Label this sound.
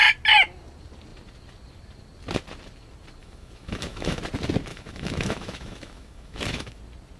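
chicken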